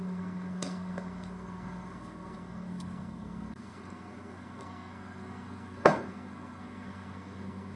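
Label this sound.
hum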